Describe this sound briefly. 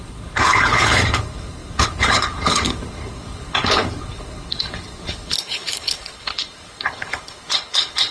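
Wooden toy play-food pieces being handled: halves of a toy tomato clicking together and apart, a wooden toy knife tapping through a toy strawberry on a wooden cutting board, and pieces knocking as they are set down. Irregular light clicks and taps throughout, with a few sharper knocks.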